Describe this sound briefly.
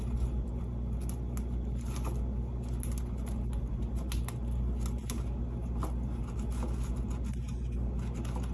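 Chinchilla gnawing and shredding a rattan-ball and apple-wood-stick chew toy: irregular quick crunches and snips.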